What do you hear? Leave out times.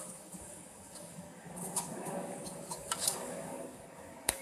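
Hard plastic charger cases clicking and knocking against each other as they are handled and lined up: a few sharp, scattered clicks.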